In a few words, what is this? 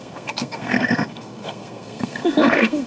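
sheep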